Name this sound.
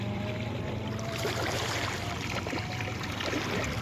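fish splashing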